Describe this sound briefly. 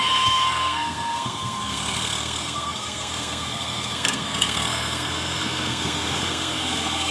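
Massey Ferguson 240 tractor's diesel engine running steadily.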